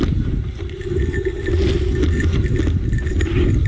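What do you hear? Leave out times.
Mountain bike riding down a dirt singletrack, heard from a camera on the bike: a steady heavy rumble of tyres and trail vibration, with scattered rattles and knocks as the bike hits bumps.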